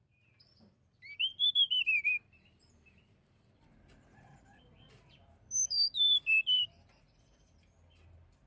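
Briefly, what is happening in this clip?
Blue flycatcher (tledekan) calling.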